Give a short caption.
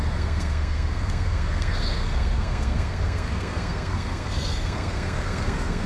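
Wind rumbling steadily on a GoPro Hero 9's microphone over an even hiss of rain.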